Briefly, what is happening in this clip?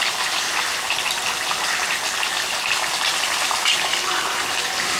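Fish and taro curry simmering in an aluminium pot over a wood fire, a steady bubbling hiss full of small ticks.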